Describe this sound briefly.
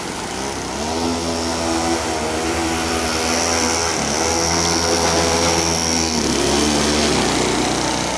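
Homemade boat's 25cc two-stroke string-trimmer engine running at high revs, its pitch and loudness rising and falling as the boat runs across the water, dipping a few times. The builder feels the engine still needs more RPM.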